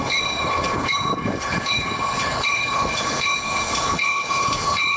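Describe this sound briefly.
Metra commuter train approaching and rolling past the station platform.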